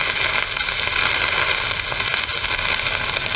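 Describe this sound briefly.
Electric arc welding on the steel saw head: the arc crackles and hisses steadily with no breaks.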